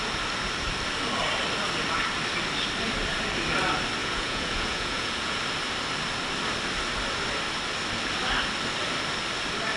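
Steady rush of water in a rock gorge, with a few small splashes from swimmers and faint, indistinct voices.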